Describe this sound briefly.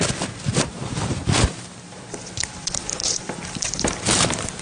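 Rustling and scattered clicks of handling close to a microphone worn by the speaker, as a cloth face mask is put on.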